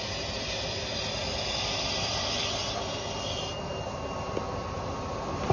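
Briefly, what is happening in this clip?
Bindery machinery, including an automatic rigid box wrapping and folding machine, running with a steady mechanical clatter and hiss.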